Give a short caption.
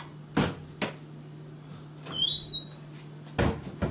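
Kitchen knocks and clacks from cupboard doors closing and items handled on the counter.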